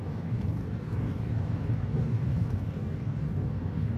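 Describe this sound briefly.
Steady low rumble of a car driving at highway speed, heard from inside the cabin: engine and tyre noise on a wet, snowy road, with faint scattered ticks.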